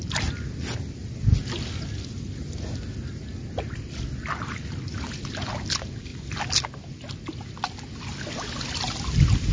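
Water sloshing and splashing as a net fish trap is handled and lifted in waist-deep water, with scattered small splashes and drips. The splashing builds near the end into a louder burst.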